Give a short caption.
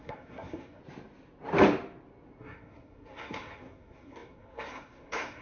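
Scattered knocks, clicks and rattles of hands handling parts around a snowmobile's dash and handlebars.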